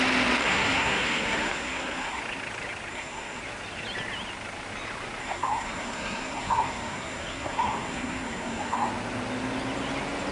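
A bird calling four times in short, evenly spaced notes about a second apart, over a faint vehicle engine hum that fades away in the first second or two and returns near the end.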